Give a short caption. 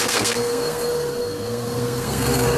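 Upright vacuum cleaner running over a shag rug with a steady motor whine.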